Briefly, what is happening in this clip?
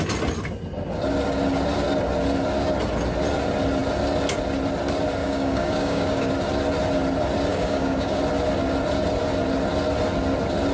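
Industrial shoe-sole stitching machine running noisily.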